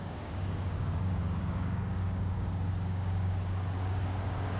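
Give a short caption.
Waterfall roar.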